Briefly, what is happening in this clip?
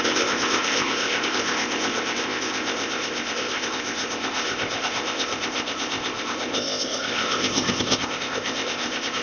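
Milling machine spindle running steadily while a piloted counterbore cuts counterbores into steel bolt holes.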